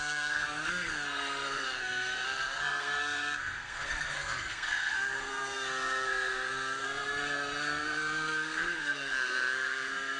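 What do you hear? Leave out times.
Jawa Pionier's 50 cc single-cylinder two-stroke engine at racing throttle, heard on board.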